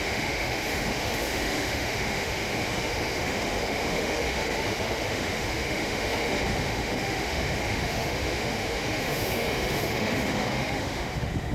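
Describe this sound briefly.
A freight train of covered hopper wagons passing through a station.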